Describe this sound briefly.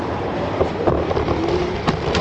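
Unagi electric scooter riding along city streets: steady wind rush on the microphone and road rumble, with several sharp knocks and rattles from the scooter jolting along.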